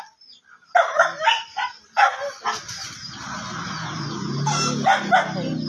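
A dog barking, a few short barks in the first half and again near the end, while a low hum grows steadily louder from about halfway through.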